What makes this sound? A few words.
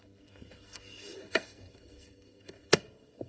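boombox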